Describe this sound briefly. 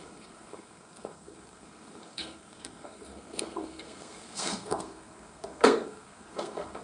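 Small clicks, knocks and scrapes from handling a welder's plastic wire-feed mechanism while flux-cored wire is threaded through the drive roll and tensioner.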